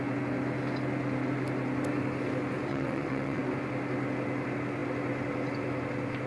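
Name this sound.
tractor engine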